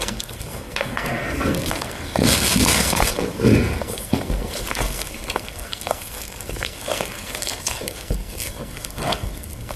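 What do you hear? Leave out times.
Eating sounds: chewing and biting, with hands pulling meat and bone off boiled sheep heads, heard as scattered small clicks and ticks.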